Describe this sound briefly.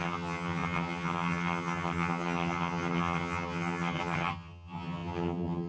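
Steady running noise of a vehicle travelling along a country road, even throughout.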